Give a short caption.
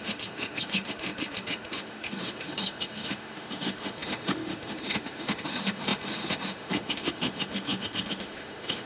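Hand file rasping in quick, repeated strokes across a brazed-brass tooth on a small lathe change gear clamped in a bench vise, dressing the rebuilt tooth to shape.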